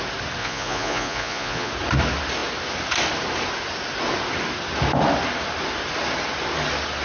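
Battery being unlatched and pulled from the bay of an HP 1000 laptop and set down: three sharp plastic clicks and knocks about a second or two apart, the last the loudest.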